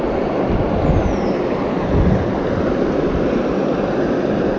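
Steady rush of water pouring through a spillway, with a few short low bumps on the microphone.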